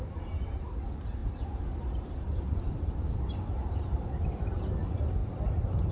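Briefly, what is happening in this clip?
Outdoor ambience: a steady low rumble with faint, scattered bird chirps.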